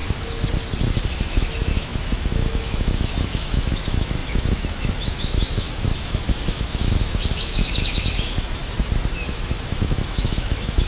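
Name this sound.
songbird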